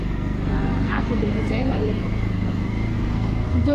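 Motorcycle engine running steadily under way, a low even hum, with a woman's voice talking over it.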